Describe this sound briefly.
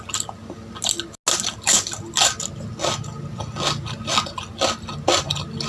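Close-miked wet chewing and lip-smacking of a person eating rice and curry, a dense run of small sharp clicks, with fingers squishing the rice and curry together on a steel plate.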